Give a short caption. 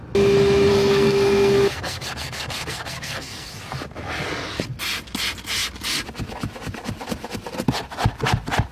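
Car interior being scrubbed by hand.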